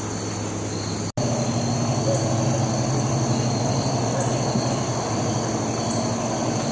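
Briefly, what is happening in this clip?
Steady chorus of crickets and other insects.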